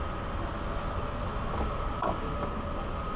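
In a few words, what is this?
wiper linkage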